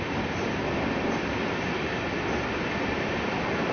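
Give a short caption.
Air-conditioned LHB passenger coaches rolling slowly past on the track as the train leaves the station.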